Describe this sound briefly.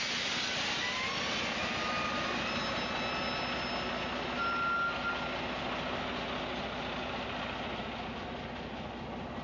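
Diesel engine of a Freightliner Cascadia semi tractor idling with a steady low hum.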